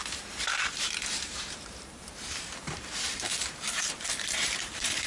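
Irregular soft crackles and rustles in a small room, with the loudest crackle just under half a second in.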